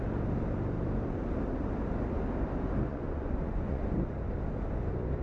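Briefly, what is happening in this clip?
A Buell XB12X's V-twin engine pulls hard under acceleration.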